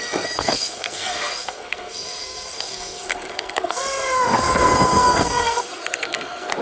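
Electric drill with a brass wire wheel brush scrubbing rust off the base of a frying pan: a high motor whine with the bristles scraping, in several short runs that cut off and restart abruptly, the whine lower in pitch in the middle.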